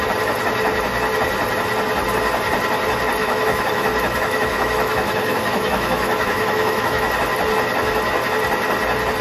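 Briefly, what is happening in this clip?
Full-size metal lathe running at a steady speed, with an even high whine over its gear hum. A centre drill in the tailstock is fed into the spinning brass bar to spot a centre dimple.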